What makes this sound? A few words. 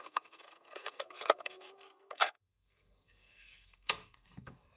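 rubbing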